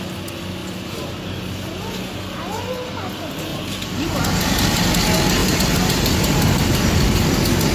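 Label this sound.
fire engine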